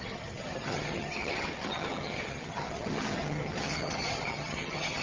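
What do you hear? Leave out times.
Drinking glasses clinking against one another and against plastic glass racks as they are packed away, in a string of irregular sharp clinks.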